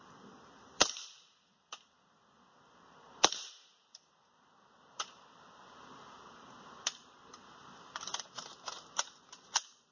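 Suppressed gunshots from a dedicated .22 LR short-barreled rifle with a 4.5-inch barrel and a homemade stainless monocore suppressor, firing bulk-box ammunition that this short barrel keeps subsonic: sharp, fairly quiet cracks spaced about two seconds apart. Near the end comes a quick run of lighter clicks and knocks.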